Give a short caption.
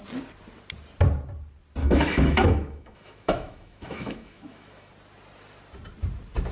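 Cordless power tools and a box knocking and sliding against the wooden cubbies of a pine shelf rack as they are set in place.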